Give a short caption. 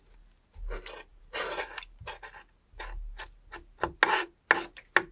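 Kitchen knife scraping and cutting across a wet wooden cutting board as a spoon worm (penis fish) is slit open and cleaned out.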